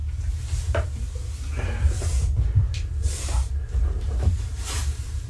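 Several short bursts of rustling and scraping as a bag is handled at the litter box, over a steady low hum.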